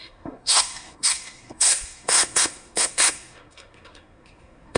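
Aerosol brake cleaner sprayed through its extension straw in a series of short hissing bursts into an engine's piston oil squirter, flushing old gunk out of its oil passage. A few sharp clicks follow near the end.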